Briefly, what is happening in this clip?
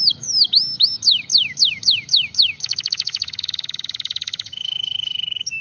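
Canary singing in long, fast rolling trills of rapidly repeated high notes, one phrase after another.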